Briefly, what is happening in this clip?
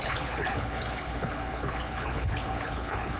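A liquid mixture stirred with a stick in a plastic bucket: faint, irregular sloshing with scattered small clicks.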